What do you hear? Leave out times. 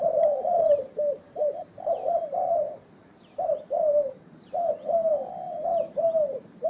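Spotted dove (tekukur) cooing in quick repeated phrases, in runs broken by a few short pauses, with faint high chirps in the background.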